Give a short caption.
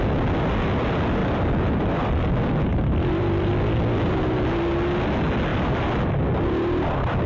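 Pit bike engine running hard under the rider, its pitch rising and falling as the throttle is worked. Heavy wind noise is blowing over the helmet-camera microphone.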